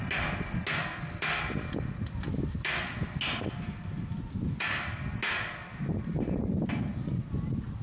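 Hammer blows on a steel oil drum, each strike ringing briefly, about nine blows at an uneven pace with a longer pause near the end.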